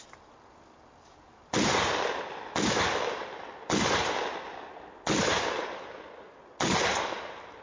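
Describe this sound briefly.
Shotgun fired in quick strings: about fifteen shots in clusters.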